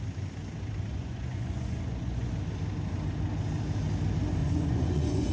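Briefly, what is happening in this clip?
Diesel freight locomotive approaching and passing close by.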